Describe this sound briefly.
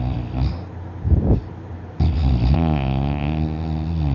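A woman snoring very loudly in her sleep. There are two long snores.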